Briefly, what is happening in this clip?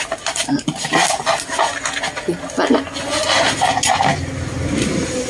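Handling noise from a hot glue gun being worked around the joint of a plastic bouquet holder and a foam disc: scattered clicks, taps and scrapes of plastic and foam.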